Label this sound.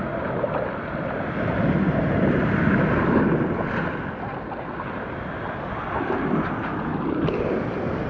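surf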